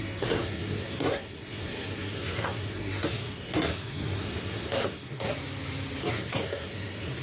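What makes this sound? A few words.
stirring pan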